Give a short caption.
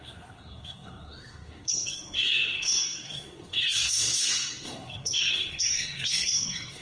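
Budgerigars chirping in irregular bursts of high-pitched calls, with short lulls between.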